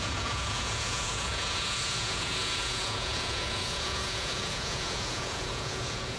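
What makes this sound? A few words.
jet engine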